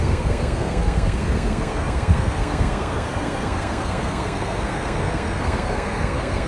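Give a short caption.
Steady rush of water falling down the walls of the 9/11 Memorial's reflecting pool into the basin below.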